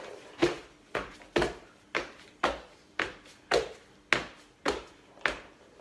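A man's hands and trainers landing on a wooden floor as he bunny-hops along it on all fours, about two landings a second, stopping near the end.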